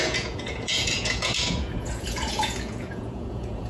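Water sloshing and dripping as a hand lifts objects out of a glass bowl of water. There are several short sharp taps, the loudest about a second in, and a few fainter ones near the middle.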